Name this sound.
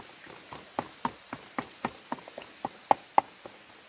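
knocking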